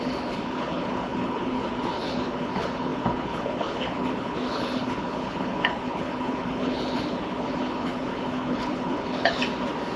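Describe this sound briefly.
Cornbread batter being poured from a ceramic bowl into a metal muffin pan: quiet.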